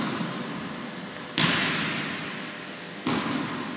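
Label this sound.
tennis ball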